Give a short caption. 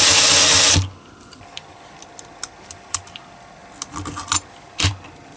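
Power drill running as it drills out the rivet post on a diecast toy car's metal base.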